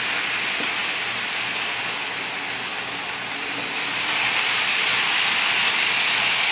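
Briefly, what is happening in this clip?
HO scale Life-Like GP38 model locomotive and its freight cars running on the layout track: a steady whirring rumble of motor and wheels on rail.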